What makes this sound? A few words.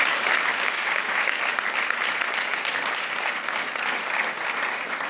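applause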